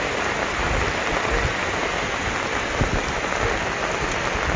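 Heavy monsoon rain falling steadily onto a flooded road, a continuous hiss of rain on standing water and wet tarmac.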